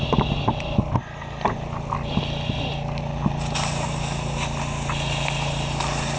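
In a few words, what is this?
fire hose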